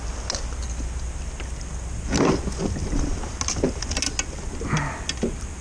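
Scattered clicks, taps and knocks of a landing net being handled against a plastic kayak with a netted black crappie in it, with one louder knock about two and a half seconds in.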